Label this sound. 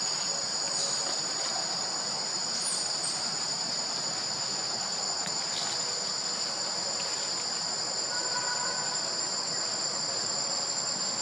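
insects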